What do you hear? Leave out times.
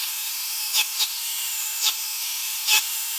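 Small die grinder with a wire wheel spinning at high speed and scrubbing a cast-iron hibachi bowl: a high whine with scratching and sharp ticks as the wheel hits the metal.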